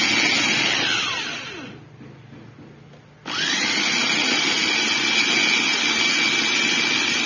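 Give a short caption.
Mitojiba electric food chopper run in five pulses, switched on and off by pressing the lid, grinding chilies, shallots, garlic and spices into a paste.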